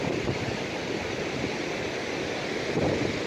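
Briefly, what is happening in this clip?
Gokak Falls in full flood: a large waterfall's steady rush of water pouring into the swollen, churning muddy river below.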